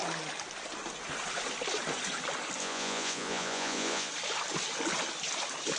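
People wading through a shallow stream, water sloshing and splashing around their legs at each step, over the steady run of the stream.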